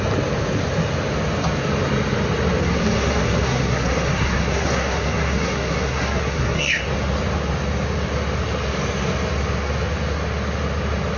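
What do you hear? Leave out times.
Kobelco excavator's diesel engine running steadily under working load.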